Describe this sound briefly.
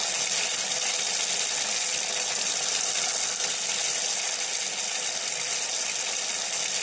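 Steady gushing of water pouring from a pipe outlet: treated wastewater effluent discharging into a leaching chamber of a drain field.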